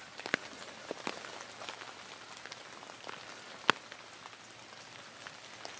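Steady rain falling in woods, an even patter with scattered sharp drip-like ticks, the sharpest about three and a half seconds in.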